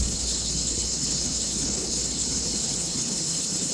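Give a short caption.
Steady high-pitched hiss throughout.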